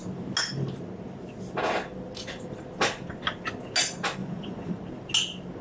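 Metal spoons clinking and scraping against bowls and plates while eating: about ten short, sharp clinks at irregular intervals, with one longer scrape about one and a half seconds in.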